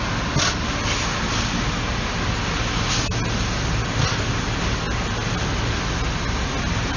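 Steady hiss and hum of a powered-up Amada RG-35 hydraulic press brake, its 3 hp pump motor running while the ram stands still. A brief, louder hiss comes a little under half a second in.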